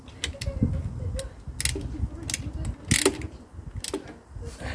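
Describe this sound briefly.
Wrench tightening the mounting nuts of a forklift engine's belt-driven air compressor, locking in the freshly tensioned drive belt: a series of irregular metal clicks and knocks.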